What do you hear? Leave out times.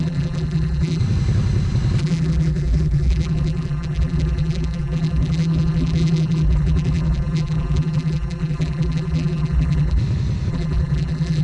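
ATV engine running steadily close to the microphone.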